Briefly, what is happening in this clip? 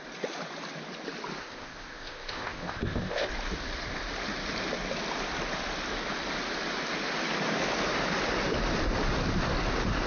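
Rushing river water around a kayak.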